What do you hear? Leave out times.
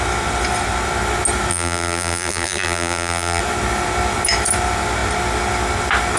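A few faint, scattered clicks of a metal spoon touching a glass tumbler while syrup is drizzled down its inside, over a low steady hum.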